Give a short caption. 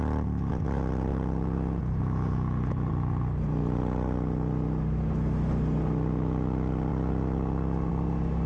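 Motorcycle engine running steadily at highway cruising speed.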